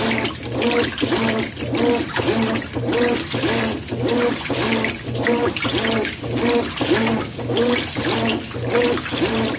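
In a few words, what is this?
washing machine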